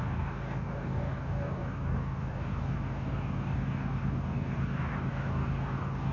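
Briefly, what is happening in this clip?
Diesel freight locomotives working as they approach: a steady low engine drone that grows gradually louder.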